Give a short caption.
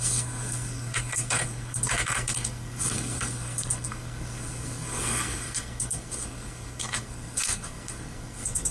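Computer keyboard being typed on in short irregular bursts of key clicks, with pauses between them, while logging in to an online account.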